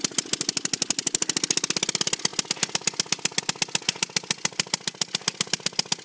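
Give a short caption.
The 2-horsepower, water-cooled two-stroke Evinrude engine of a circa-1920 Merry Garden Auto Cultivator running steadily on its own, each firing a sharp, evenly spaced pop.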